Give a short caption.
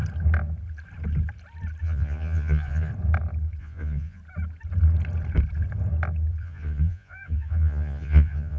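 Sculling in a cedar-framed, cloth-covered rowing wherry with a sliding seat: repeated knocks and clicks from the oars in their oarlocks and the rig, over water washing along the hull and a steady low rumble.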